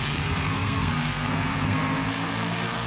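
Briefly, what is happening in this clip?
Formula Offroad sand drag car launching and running flat out, its race engine at full throttle over the hiss of sand and dirt thrown from the tyres.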